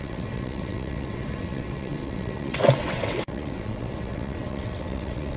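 A magnet-fishing magnet on its rope dropping into canal water with a short splash about two and a half seconds in, over a steady background hiss.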